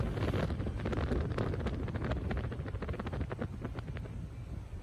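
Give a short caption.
Wind buffeting the microphone over the engine and road rumble of an open vehicle riding along a road.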